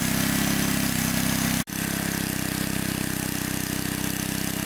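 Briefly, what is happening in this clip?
Engine of a large water pump running steadily as it pumps water out of a lake.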